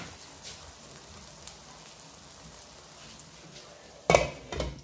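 Shakshuka simmering in a covered frying pan with a faint, steady sizzle. Just over four seconds in, the glass lid is handled with two loud clanks about half a second apart.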